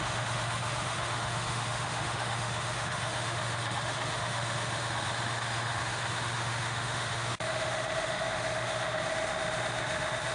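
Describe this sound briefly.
Freightliner Cascadia truck tractor's diesel engine idling steadily, heard close up in the open engine bay.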